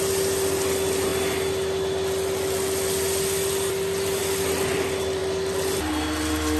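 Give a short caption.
Bagless upright vacuum cleaner running steadily, its motor giving a constant whine as its hose tool sucks up cornflakes from carpet.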